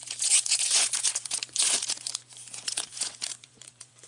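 Hockey card pack wrappers being torn open and crinkled by hand, in a run of crackling bursts that die away near the end.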